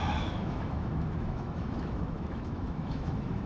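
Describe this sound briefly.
Steady low rumble of wind buffeting the microphone and current moving around the kayak.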